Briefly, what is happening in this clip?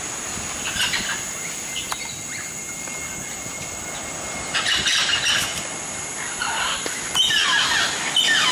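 Scarlet macaws calling in repeated bursts of short calls.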